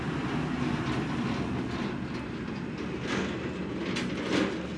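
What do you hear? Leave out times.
Tractors driving past close by.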